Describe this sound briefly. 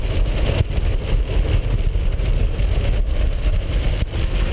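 Car running down a gravel mountain track, heard from inside the cabin: a steady low rumble of engine and tyres on the gravel.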